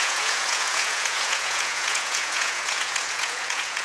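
Crowd applauding, the clapping thinning near the end into scattered separate claps.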